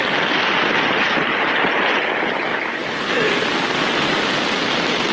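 Heavy monsoon rain pouring down, a steady loud rush of water noise.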